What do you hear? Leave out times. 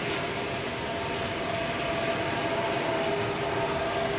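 NSB Class 70 electric multiple unit passing.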